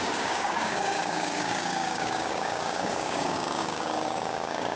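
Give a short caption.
Several go-kart engines buzzing around the track, their pitch rising and falling as the karts speed up and slow down.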